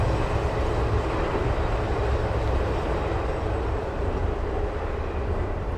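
Double-stack intermodal freight train's wheels rumbling steadily on the rails as the tail of the train pulls away, the sound slowly fading.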